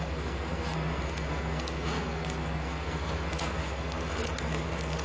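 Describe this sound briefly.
Scissors snipping through a rolled paper template: short, sharp, irregular snips over a steady low hum.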